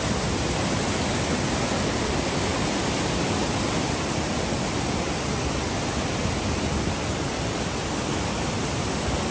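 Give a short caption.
Fast mountain river rapids.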